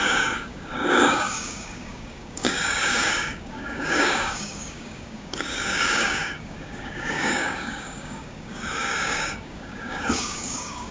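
A man's faint breathing close to the microphone: four slow breaths, each an in and an out, about three seconds apart.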